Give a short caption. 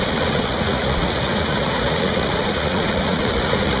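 Mountain stream water pouring over granite boulders into a pool in a small cascade, a steady rush of falling water.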